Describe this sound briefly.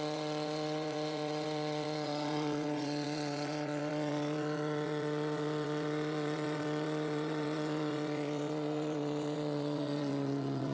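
Portable fire pump engine running flat out to drive water through the attack hoses.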